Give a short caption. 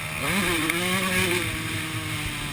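Suzuki RM two-stroke motocross bike's engine revving up and down as it is ridden hard, the pitch rising and falling with the throttle through the gears.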